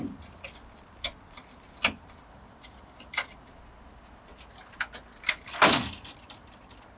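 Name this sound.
cat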